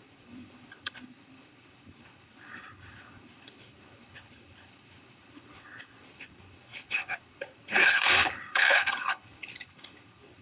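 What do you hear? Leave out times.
Plastic toy-train motor chassis and small screwdriver being handled: scattered light clicks.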